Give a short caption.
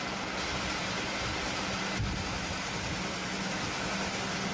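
Aquarium equipment running: the steady hum and hiss of internal power filters and bubbling water.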